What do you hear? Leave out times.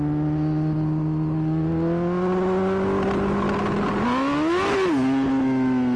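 Turbocharged Suzuki Hayabusa inline-four accelerating hard at full throttle through the gears.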